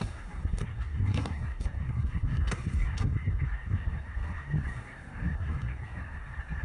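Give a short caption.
A large flock of geese honking in flight, many calls overlapping into a steady clamor, over a low uneven rumble with a few sharp knocks.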